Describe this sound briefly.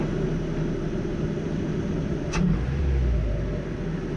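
Mazda MX-5 NB's four-cylinder engine, fitted with a K&N air filter, heard from the bonnet at low road speed.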